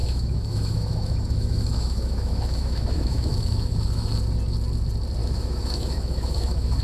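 Steady low rumble of wind on the microphone aboard a drifting boat at sea, with a faint steady high whine.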